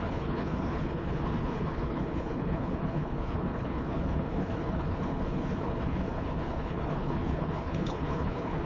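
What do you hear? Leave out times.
Steady low drone of an idling engine, with a few light metallic clicks from a wrench turning a truck slack adjuster's adjusting nut.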